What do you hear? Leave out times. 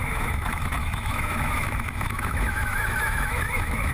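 Traxxas Rustler VXL brushless electric RC truck driving hard over dirt and dry grass, heard from its onboard camera: heavy low rumble of wind and chassis vibration, a wavering high motor whine, and scattered clicks of debris and knocks.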